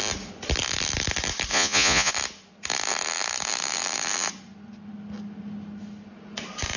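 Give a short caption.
MIG welder arc crackling as a washer is welded onto a broken-off steel exhaust manifold stud.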